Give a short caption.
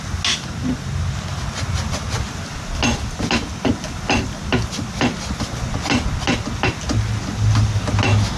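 Irregular light metal clicks and knocks, a dozen or so scattered taps, as an HMF aftermarket muffler is worked by hand onto the exhaust header pipe and its clamp.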